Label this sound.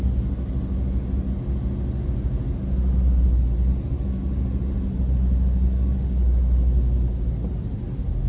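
car interior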